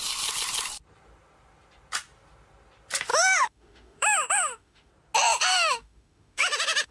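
Rubber chicken squeezed, giving a series of short squawks that rise and fall in pitch, about five in the second half. A brief burst of noise comes first.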